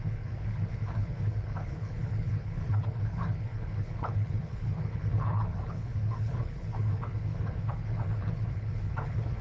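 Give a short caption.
Vehicle driving along a gravel dirt road: a steady low rumble of engine and tyres, with scattered small clicks and rattles throughout.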